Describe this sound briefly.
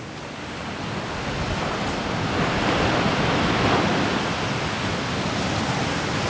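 Rushing noise of wind and sea, swelling and easing in slow waves.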